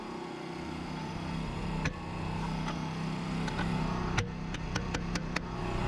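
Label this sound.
engine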